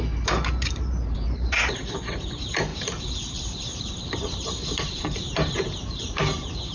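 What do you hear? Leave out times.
Hand tools working on a scooter's CVT: a socket and torque wrench on the pulley nuts, and a pulley holder tool against the variator, giving scattered sharp metal clicks and clacks.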